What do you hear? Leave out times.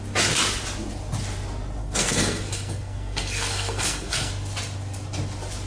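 Knocks and scuffs from a door being handled, mixed with footsteps on a bare floor.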